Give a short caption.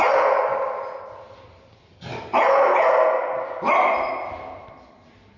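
A beagle howling: two long drawn-out howls.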